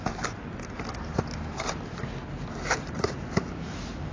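A cardboard fireworks battery box being handled and set down on wet asphalt: about ten irregular, sharp clicks and taps over a steady low outdoor rumble.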